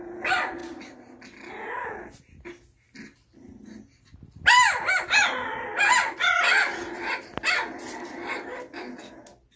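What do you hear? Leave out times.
Litter of one-month-old Miniature Schnauzer puppies play-fighting.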